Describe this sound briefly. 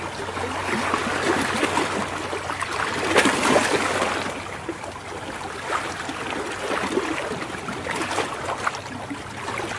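Ocean surf: waves breaking and washing up the beach, a steady rush that swells in slow surges.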